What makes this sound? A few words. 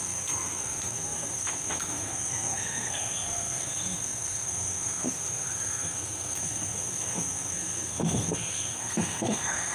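rooster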